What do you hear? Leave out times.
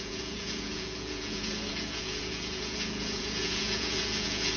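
Electric belt-driven maize grinder running and grinding corn kernels into meal. A steady motor hum sits under a dense, gritty rush of grain being milled.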